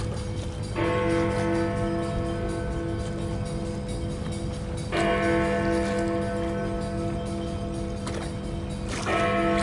This rare occurrence happened on the first day of the 2012 London Olympics at 12 minutes past eight in the morning, exactly 12 hours before a Red Arrows fly by at the Olympic Park at 20:12 hours. (The official ceremony started at 21:00).
London, UK